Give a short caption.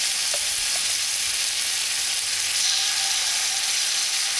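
Sauce-glazed chicken wings sizzling steadily on the hot grate of a Cadac Carri Chef 2 gas grill, with a few light clicks of metal tongs as the wings are laid down.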